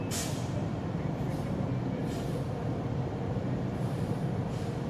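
Fire apparatus diesel engine idling in the station bay, with several short air-brake hisses; the loudest hiss comes about half a second in.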